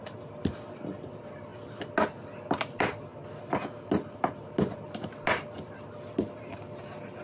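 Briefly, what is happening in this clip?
Wooden rolling pin knocking and clattering against a laminate countertop while dough is rolled out.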